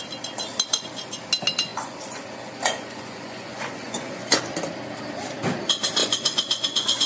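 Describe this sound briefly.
Steel LPG cylinder half turning on a lathe-type fixture.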